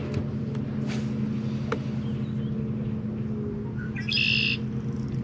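A bird gives one short call about four seconds in, over a steady low hum, with a single light click about one and a half seconds in.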